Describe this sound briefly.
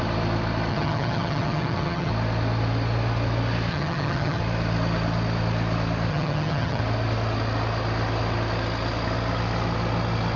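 John Deere 4960 tractor's six-cylinder turbo diesel engine running steadily as the tractor is driven slowly.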